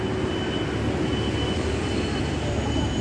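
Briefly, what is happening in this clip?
Street traffic rumbling steadily.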